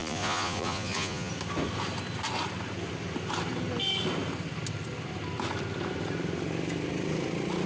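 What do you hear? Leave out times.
Scattered light clicks and knocks of plastic jars and a plastic scoop being handled.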